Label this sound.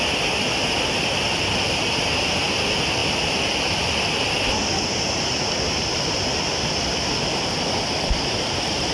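stream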